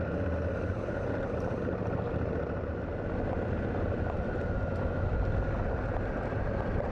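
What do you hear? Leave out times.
Honda Africa Twin CRF1000's parallel-twin engine running under way off-road, its note rising and falling with the throttle, heard from a camera mounted on the bike.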